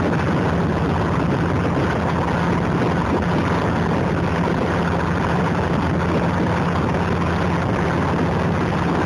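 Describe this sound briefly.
A TVR Wedge's Rover-derived V8 engine heard from inside the car on the move, running steadily at cruising speed under a constant haze of road noise.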